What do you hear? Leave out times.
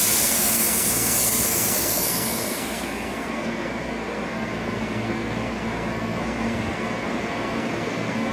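Tobu 8000-series electric commuter train pulling out of the station.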